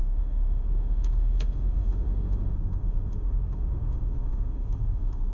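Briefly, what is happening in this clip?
Car driving slowly, heard from inside the cabin: a steady low rumble of engine and road noise, with a few faint clicks.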